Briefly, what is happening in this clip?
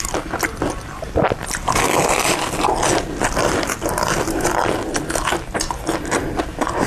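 Close-up eating sounds: biting into and chewing crumb-topped bread dipped in a white creamy dip.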